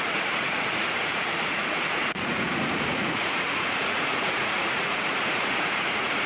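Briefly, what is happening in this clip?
A large waterfall close up: a loud, steady rush of heavy falling water and spray.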